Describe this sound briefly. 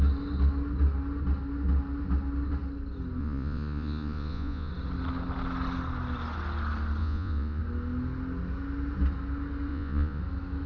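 Ford Falcon's six-cylinder engine held at high revs through a burnout, the rear tyres spinning in a cloud of smoke.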